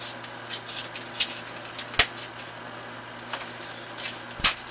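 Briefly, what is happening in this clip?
A cardboard mailing box being handled and opened by hand on a wooden desk: scattered clicks, taps and scrapes, with a few longer rasping, tearing noises, over a steady low hum.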